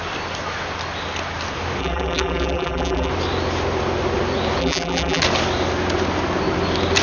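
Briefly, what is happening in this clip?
Flat-ground carbon-steel knife (TLIM C578) whittling a small stick.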